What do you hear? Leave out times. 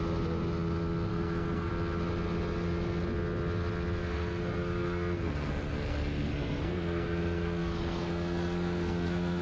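Yamaha Sniper 150's single-cylinder engine through a racing exhaust, pulling away from a stop under hard throttle.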